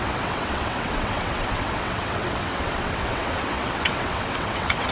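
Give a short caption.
A few sharp clicks and clacks of tent poles being handled and fitted together.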